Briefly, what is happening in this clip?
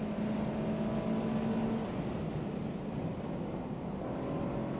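Subaru BRZ's flat-four engine, fitted with a catless exhaust and aftermarket header, heard from inside the cabin at high revs.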